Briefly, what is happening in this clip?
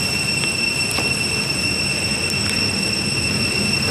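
Forest ambience: a steady high-pitched insect drone over a low rumble, with a few soft clicks and rustles.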